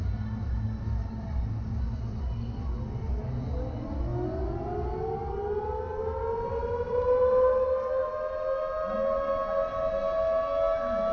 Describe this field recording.
The water-dam siren is part of the daily life in Omkareshwar.